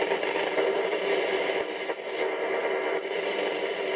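Roberts R727 transistor radio on shortwave giving out a steady rush of static, with a few faint steady whistles in it, as it is tuned between stations: general band noise, no station coming in.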